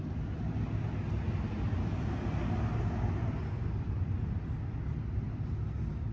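Outdoor background noise: a steady low rumble with a hiss that swells about two to three seconds in and then fades.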